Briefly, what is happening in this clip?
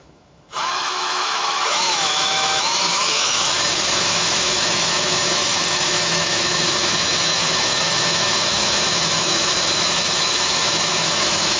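Cordless DeWalt drill boring out a rivet in a Saiga rifle's steel receiver.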